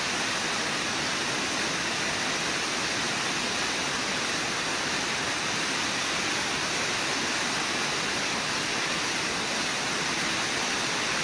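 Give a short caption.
Steady rush of a river waterfall.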